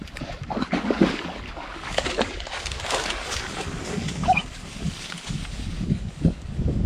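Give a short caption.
German shepherd dog in lake water.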